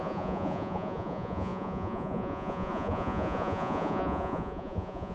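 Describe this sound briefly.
Highway traffic going by.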